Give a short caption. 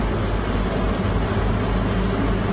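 Large tracked rotary piling rig running steadily, its diesel engine and hydraulic drive making a dense, even machinery noise.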